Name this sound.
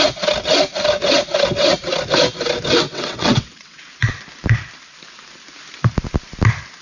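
saw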